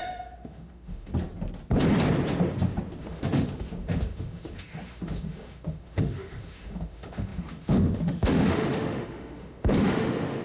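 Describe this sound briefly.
Hand-to-hand fight.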